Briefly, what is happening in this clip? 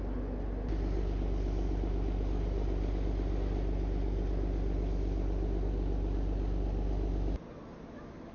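Car ferry's engines running with a steady low hum on the car deck.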